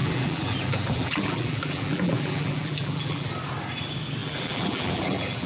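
Scattered clicks, taps and knocks as fish and a round wire-mesh fish trap are handled in a small wooden boat, over a steady low engine hum.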